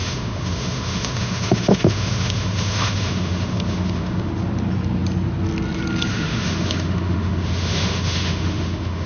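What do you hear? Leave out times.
Radishes being pulled from garden soil by hand: leaves rustling, soil scraping and crunching on and off over a steady low hum.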